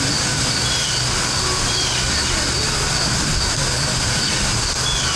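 Outdoor ambience: a steady high insect drone with a few faint short bird chirps over a low rumble.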